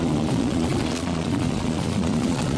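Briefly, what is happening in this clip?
Twin-shaft shredder tearing woven plastic bags.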